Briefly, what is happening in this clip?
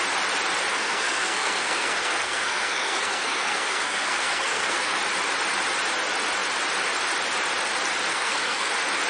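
Heavy rain falling steadily, an even hiss that holds the same level throughout.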